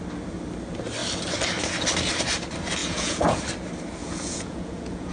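Page of a hardcover picture book being turned and smoothed flat by hand: soft paper rustling for a few seconds starting about a second in, with a light tap partway through.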